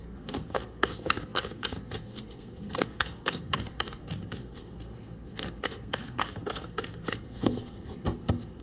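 A deck of tarot cards being shuffled by hand: a run of quick, irregular snaps and flicks, several a second.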